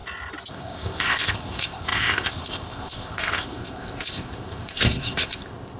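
Alaska Railroad passenger cars rolling past at low speed: a string of irregular sharp clicks from the wheels on the rails, with short hissy bursts of rail noise and a faint steady hum underneath.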